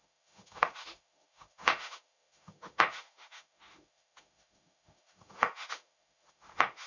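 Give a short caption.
Chef's knife chopping boiled beetroot on a wooden cutting board.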